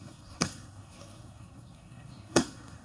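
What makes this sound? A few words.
bat hitting bottle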